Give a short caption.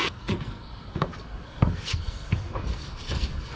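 Thumps and scuffs on a boat deck as a deck mat is thrown down and shifted into place, with rubber boots stepping on the deck. There are several sharp knocks.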